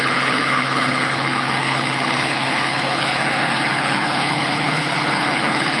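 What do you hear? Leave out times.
Diesel engine of a 1992 Vögele Super 1502 wheeled asphalt paver idling steadily.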